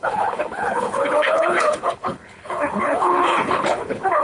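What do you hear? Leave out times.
Flock of chickens clucking and calling.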